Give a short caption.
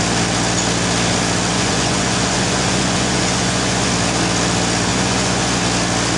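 Machinery running steadily: a constant, unchanging hum made of several steady tones over a noisy hiss.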